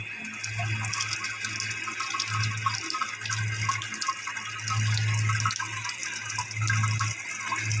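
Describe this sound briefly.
Water leaking from the supply-hose connection under a bathroom sink faucet, trickling and splashing in a steady hiss with small drips.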